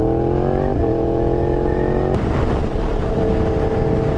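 Yamaha R1 sportbike's inline-four engine through an SC-Project exhaust, heard from the rider's seat with wind rushing past: the revs climb, drop with an upshift about a second in, and climb again. About two seconds in they fall away and settle to a steady cruising note.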